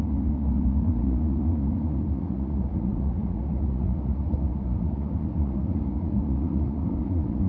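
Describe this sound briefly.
Steady low rumble of a car's tyres and drivetrain heard from inside the cabin while driving in city traffic, with a faint hum.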